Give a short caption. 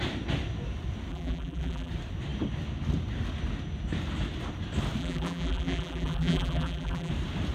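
A New York City Subway Q train running at speed, heard from inside the car: a steady low rumble of wheels on rails with irregular clacks from the track.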